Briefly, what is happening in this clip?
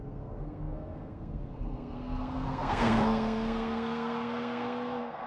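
Porsche 718 Cayman GTS 4.0's naturally aspirated 4.0-litre flat-six pulling.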